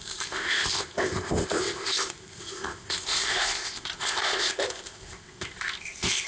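Bubble wrap and plastic wrapping crinkling and rustling in irregular bursts as a bubble-wrapped box is lifted out of a cardboard shipping box and handled, with a short louder burst near the end.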